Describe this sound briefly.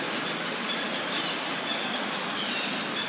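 Steady outdoor background noise, an even hiss, with faint short high chirps now and then.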